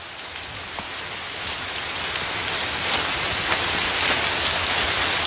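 Steady rain-like hiss fading in at the start of a track, growing steadily louder, with a few faint sharp ticks standing out.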